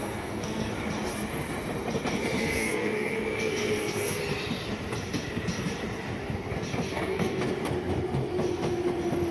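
Tobu Tojo Line electric commuter train passing close by over a level crossing, its wheels clattering over the rail joints, with a steady tone that slowly falls in pitch.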